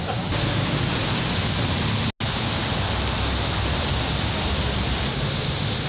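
Steady roar of city road traffic heard from above, an even hiss with no single vehicle standing out. The sound cuts out for an instant about two seconds in.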